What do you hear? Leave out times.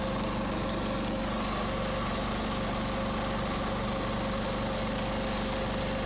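John Deere 214 garden tractor's single-cylinder Kohler engine running at a steady speed, driving a front-mounted 37A snowblower that is throwing snow out of its chute.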